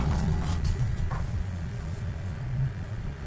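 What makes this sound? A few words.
embroidery machine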